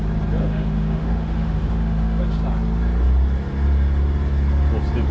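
Engine of a small lagoon tour boat running steadily at low speed; about three seconds in, its note drops and a deeper hum grows stronger.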